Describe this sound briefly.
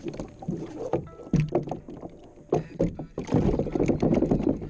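Hobie MirageDrive pedal unit being lifted out of the kayak's hull well and set back in.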